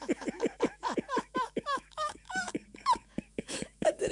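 A person's voice laughing in rapid, loud bursts, each short and falling in pitch.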